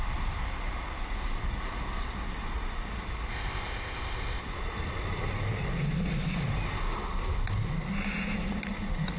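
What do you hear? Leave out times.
Longboard wheels rolling fast down an asphalt road, with wind rushing over the microphone and swelling at times, and a few sharp clicks from the board.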